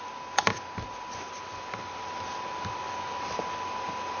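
Computer mouse clicking: one sharp click about half a second in, a couple of fainter clicks just after, and another faint one near the end, over a faint steady tone.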